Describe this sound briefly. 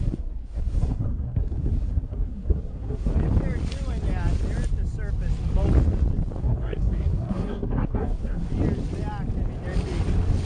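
Wind buffeting the microphone aboard a small boat under way, over a steady low drone.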